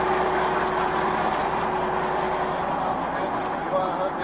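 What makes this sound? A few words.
truck engine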